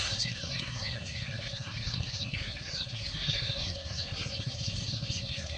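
A dense chorus of small birds chirping and twittering over a low rumble.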